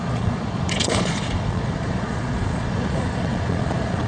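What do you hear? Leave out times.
Putters striking golf balls on a green.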